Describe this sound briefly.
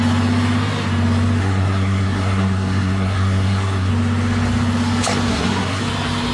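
Heavy quarry machine's engine running steadily.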